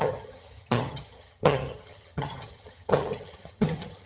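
Footsteps climbing bare wooden stairs: about six heavy thuds at a steady pace, each trailing off briefly.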